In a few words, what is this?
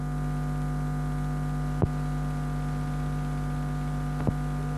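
mains hum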